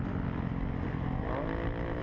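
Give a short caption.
Motocross dirt bike engine heard on board, its pitch rising and falling over and over as the rider accelerates up through the gears and backs off for turns, with wind and track noise behind it.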